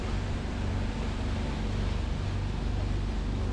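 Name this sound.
boat engine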